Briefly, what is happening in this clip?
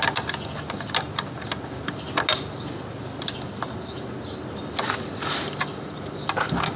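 Irregular sharp metallic clicks and taps of a spanner working the bolt on the air filter mounting bracket of a diesel tiller engine, in scattered clusters.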